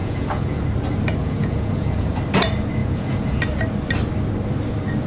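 Wide metal spatula clinking and knocking against a wooden board as food is worked on it: a handful of sharp clicks, the loudest about two seconds in, over a steady low hum.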